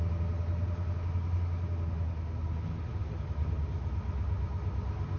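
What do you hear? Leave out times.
1987 Ford C8000 fire engine's CAT 3208 turbodiesel running as the truck drives, heard from inside the cab as a deep, steady rumble.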